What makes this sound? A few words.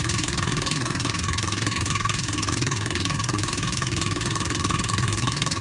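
boat engine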